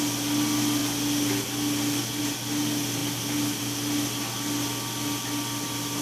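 Steady low electrical hum with a faint pulsing tone, and a single sharp mouse click right at the start, followed by a couple of faint clicks near the end.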